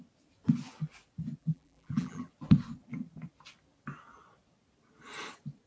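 A person's faint breathing close to a computer microphone, with short scattered low blips and soft hissy breaths; the longest breath comes about four and a half seconds in.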